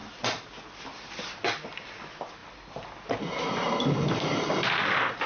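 A few sharp wooden knocks of chess pieces and clock buttons at the tournament tables, then, about three and a half seconds in, a louder stretch of scuffing noise lasting about two seconds.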